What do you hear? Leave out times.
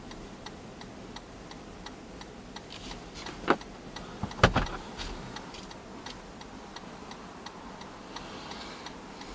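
A car's turn-signal indicator ticking steadily in the cabin while the car waits stopped at an intersection.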